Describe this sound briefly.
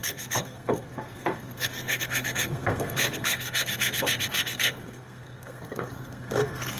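Handheld butane gas torch burning steadily as its flame singes the fine hair off wild boar skin.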